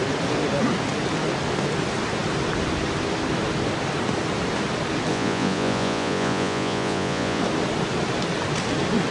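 Steady, even rushing background noise outdoors, with no distinct events.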